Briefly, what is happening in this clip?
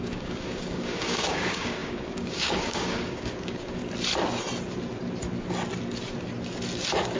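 Kitchen knife chopping green onions on a thick wooden chopping board: irregular sharp knocks of the blade striking the wood, coming in scattered runs.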